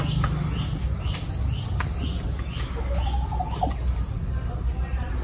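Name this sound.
bird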